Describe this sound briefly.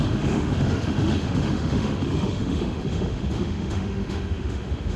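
Freight train cars rolling past at close range.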